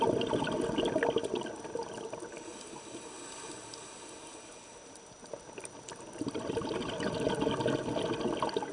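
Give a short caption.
Scuba diver breathing through a regulator underwater.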